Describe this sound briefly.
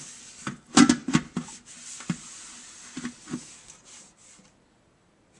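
Irregular knocks and clicks of a lid being set and shifted on a Ninja slow cooker's pot, with a few loud knocks early on and a cluster later.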